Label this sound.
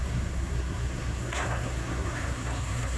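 engine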